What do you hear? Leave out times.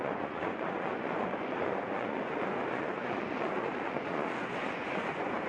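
Steady wind rushing over the microphone and riding noise from a mountain bike moving along the trail, with no single knock or tone standing out.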